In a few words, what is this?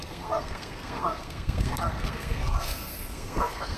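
goose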